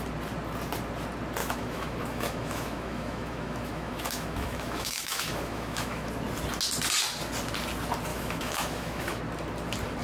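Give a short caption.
Scissors cutting through a cardboard record mailer, with irregular crackles and snips as the cardboard gives.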